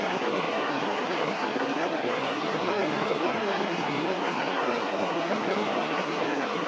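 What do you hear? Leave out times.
A fast river running high, rushing steadily.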